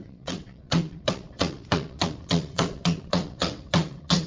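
Wet clay being slapped with both hands, a ball of clay on a potter's wheel head patted into a cone to seal its edge to the wheel. A quick run of sharp, smacking slaps with a dull thud, about three a second and getting slightly faster.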